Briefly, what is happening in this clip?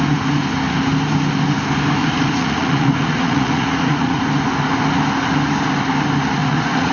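New Holland CX8.70 combine harvester running steadily while cutting and threshing winter barley: a constant engine drone with two steady low hums under a broad rushing noise.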